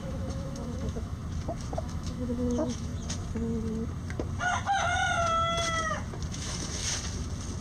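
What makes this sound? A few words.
chicken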